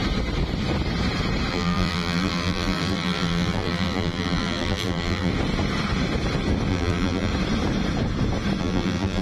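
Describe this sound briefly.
LiuGong wheel loader's diesel engine running steadily under load as the machine pushes dirt with its bucket, a loud unbroken drone with a constant low hum.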